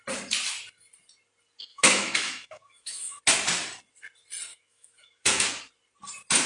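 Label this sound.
slipper slap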